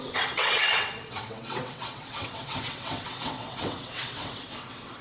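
Butcher's knife cutting and scraping through a beef hindquarter, with one louder scrape about half a second in, then quieter, irregular strokes.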